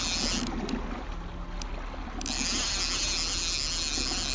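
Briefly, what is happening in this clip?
Fishing reel being cranked, its gears whirring.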